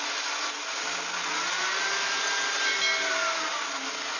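Bosch corded electric drill boring into the grout joint between ceramic wall tiles, running continuously with a grinding noise. Its motor whine dips and rises in pitch a couple of times.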